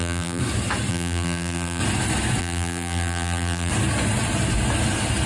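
Steady low rumbling hum of kitchen noise at a lit gas stove with a pan of bamboo shoots and noodles cooking, with a faint click about half a second in.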